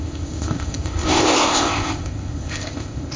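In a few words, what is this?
dashboard handling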